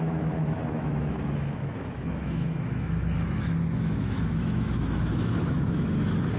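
Piston engines of B-29 bombers droning steadily with propeller noise, growing a little louder about halfway through.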